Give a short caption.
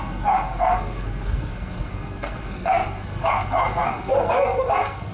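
A dog barking in short, separate barks.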